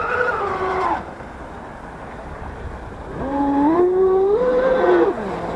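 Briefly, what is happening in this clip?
Radio-controlled speed boat's electric motor whining, rising and falling in pitch with the throttle in two runs.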